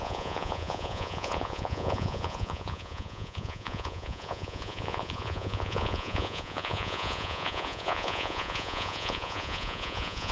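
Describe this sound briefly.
Wind buffeting the microphone of a handheld camera as a low rumble, with irregular crackles and footsteps on grass while walking.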